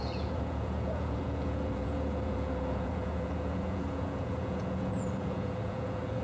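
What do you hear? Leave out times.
Motor boat engine running steadily across the water, a low even rumble with a steady hum.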